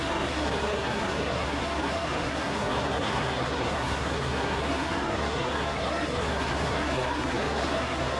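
J H Day single-shaft double ribbon blender running, its motor and ribbon agitator turning and tumbling a load of plastic balls in the stainless steel trough. A steady, even mechanical noise with a low hum beneath.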